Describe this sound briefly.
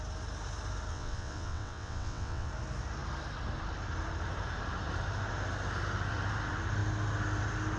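Diesel tractor engine running steadily.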